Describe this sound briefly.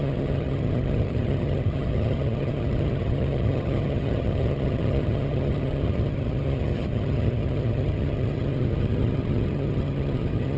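Light aircraft's piston engine and propeller running steadily in flight, heard inside the cabin as a constant drone with a strong low hum.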